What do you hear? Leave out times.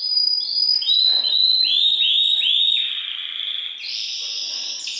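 Male canary singing in phrases: runs of quick, repeated down-sweeping notes and rapid trills, with buzzy rolls between them.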